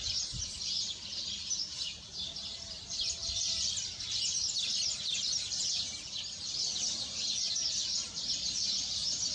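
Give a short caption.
Dense, continuous chorus of high-pitched bird chirping.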